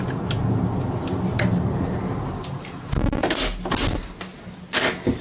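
Sharp clicks and brief scrapes from hands working at a PVC window sash and its fittings. A few faint ticks come first, then a cluster of loud clicks about three to three and a half seconds in and one more sharp click about four and a half seconds in.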